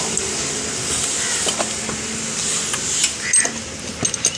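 A few light metallic clicks and taps from hands working on parts around a Kinetic Honda scooter's carburettor, sharper ones coming in the second half; the engine is not running.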